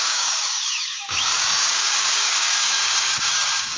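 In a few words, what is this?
electric drill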